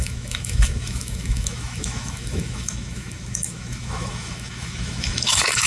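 Biting into a pan-fried birria taco: a few faint clicks, then a loud cluster of crunches about five seconds in as the browned tortilla is bitten.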